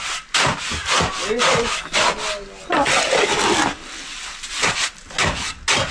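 Saw cutting in uneven back-and-forth strokes, about one to two a second, with a longer run of cutting near the middle.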